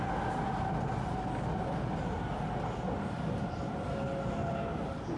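Kawasaki C751B MRT train running, heard from inside the carriage: a steady rumble from the wheels and running gear, with a motor whine that slowly falls in pitch.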